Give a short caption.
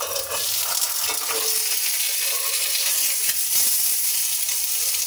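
An egg sizzling steadily as it fries in oil in a cast-iron skillet. A metal spatula scrapes and clinks against the pan a few times as it breaks the egg up.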